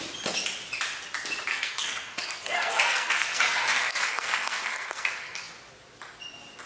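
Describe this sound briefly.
Table tennis ball in a rally: sharp clicks of the celluloid ball bouncing on the table and struck by rubber-faced paddles, some with a short ping, over the chatter of a large hall.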